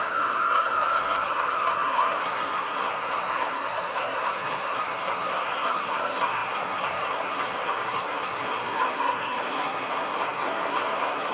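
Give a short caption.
Class 31 diesel engine sound from a LokSound 5 DCC sound decoder, playing through a flat sugarcube speaker inside a Hornby model locomotive as it runs slowly along the track. The engine note is steady and eases slightly lower in pitch.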